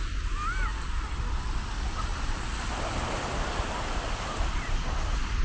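Small waves breaking and washing up a sandy shore, the surf wash swelling about halfway through. Wind rumbles on the microphone.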